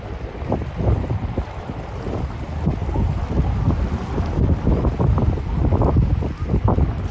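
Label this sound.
wind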